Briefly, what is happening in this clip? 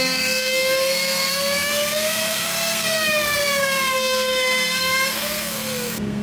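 Electric power saw cutting MDF sheet.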